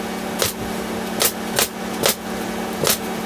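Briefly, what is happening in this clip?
Porter-Cable pneumatic brad nailer firing nails through pine edge strips into a plywood panel.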